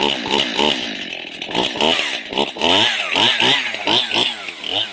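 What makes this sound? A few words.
chainsaw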